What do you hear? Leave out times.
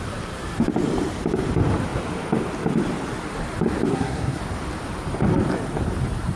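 Aerial firework shells bursting at a distance of a kilometre or two: an irregular string of booms, some coming in quick pairs, over a low rumble of wind on the microphone.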